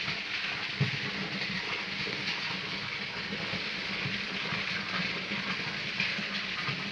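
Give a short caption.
Steady hiss of running, trickling water over a low steady hum, with scattered faint crackles, as from a tank's water circulation and pump.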